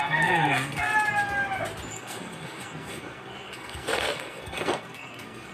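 A rooster crowing once, a long pitched call lasting about two seconds, followed by two short rustles.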